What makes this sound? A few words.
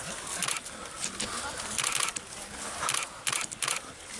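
clicks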